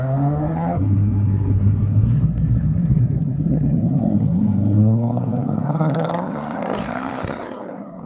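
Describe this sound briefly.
Car engines revving and accelerating hard as several cars pull away one after another, the engine pitch climbing and dropping again and again with the gear changes.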